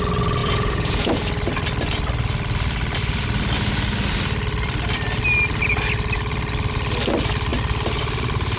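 Small electric motor driving a miniature rice thresher model, running with a steady low drone. Two sharp clicks come through, about one and a half seconds in and again about seven and a half seconds in.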